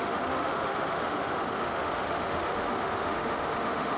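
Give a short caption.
Diesel multiple unit trains at a station platform: steady engine and rail noise as a unit approaches.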